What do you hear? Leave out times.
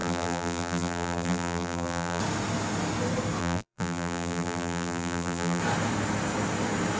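Gas torch flame hissing steadily while melting gold, over a low steady hum.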